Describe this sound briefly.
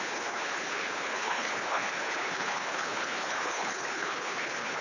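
Audience applause. It breaks out after a brief quiet.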